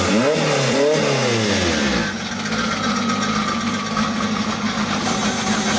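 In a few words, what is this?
car engine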